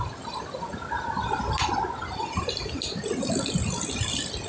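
Spinning fishing reel being wound in: a sharp click about three seconds in, then a steady high whirr of the reel turning.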